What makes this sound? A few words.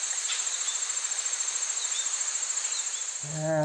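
insect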